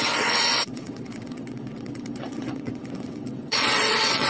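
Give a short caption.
Electric hand mixer with twin wire beaters running at a steady speed, beating flour into an egg-and-sugar sponge cake batter in a glass bowl.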